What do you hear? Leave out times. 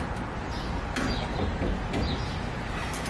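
Scattered clicks and knocks from a school bus's metal front entry door being handled and swung.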